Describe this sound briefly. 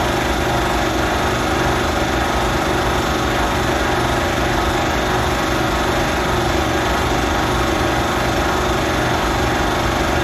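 Film projector running with a steady mechanical whir that does not change.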